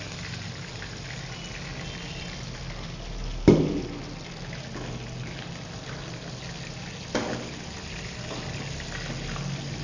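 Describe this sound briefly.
Chicken lollipops deep-frying in hot oil: a steady sizzle of bubbling oil as the pieces cook through.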